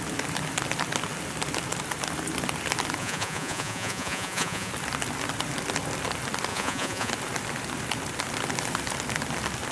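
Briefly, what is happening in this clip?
Steady rain falling and pattering, with many small drop ticks throughout.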